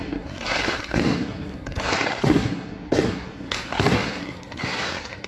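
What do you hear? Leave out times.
New Year fireworks display going off in a steady barrage.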